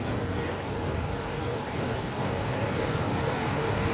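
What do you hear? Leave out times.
Trains passing close by on adjacent tracks: a freight train of hopper wagons rolling by with a steady rumble of wheels on rail, while an electric locomotive hauling passenger coaches comes alongside.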